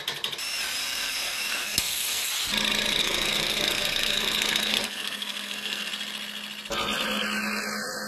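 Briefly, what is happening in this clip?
Wood lathe running while a turning gouge cuts a spinning burl blank, a steady machine hum with the scraping noise of the cut. The sound changes abruptly several times as short clips are cut together.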